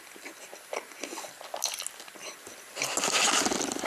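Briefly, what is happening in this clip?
Close-up chewing and biting of a baked egg-and-cheese casserole, with soft crunching mouth noises.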